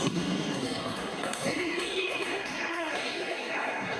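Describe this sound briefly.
Table tennis balls clicking sharply off bats and tables in a reverberant sports hall.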